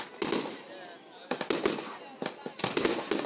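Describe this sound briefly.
Fireworks display: a continual run of sharp bangs and crackles from aerial shells and rockets bursting overhead.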